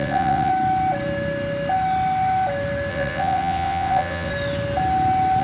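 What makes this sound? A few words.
crossing alarm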